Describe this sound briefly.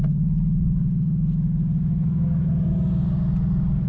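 Lexus IS300's 2JZ-GE inline-six and exhaust making a steady low drone, heard from inside the cabin while driving.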